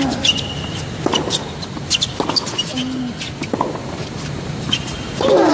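Tennis rally on a hard court: racquets striking the ball about every second and a half, with players grunting as they hit and short sneaker squeaks on the court surface.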